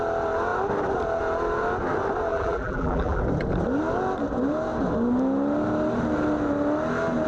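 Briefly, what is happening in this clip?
900-horsepower short-course off-road race truck's engine at full race pace, heard from inside the cab, its revs rising and falling over and over as the throttle is worked through the course.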